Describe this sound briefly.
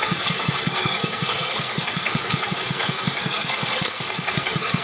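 Band saw running with a fast, steady throb from its drive, cutting timber; the high hissing cutting noise swells each time a piece is pushed through the blade to cut a drip groove in a chair part.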